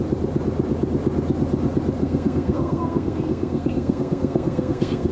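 Air compressor of a stationary Iyo Railway Moha 50 tram chugging with a rapid, even beat over a low electrical hum, refilling the brake air while the tram waits.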